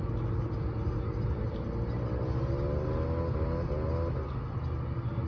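Lifted pickup truck's engine running hard in a mud hole, with a deep steady rumble; about one and a half seconds in, the revs climb for a few seconds, then drop back.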